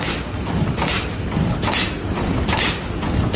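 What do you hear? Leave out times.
A stand-up zipper pouch making machine (CWZD-600ZF+SZ) running.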